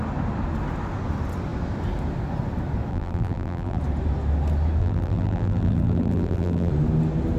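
Steady traffic rumble, with a motor vehicle's engine whose pitch climbs steadily from about halfway through, as when it pulls away and speeds up.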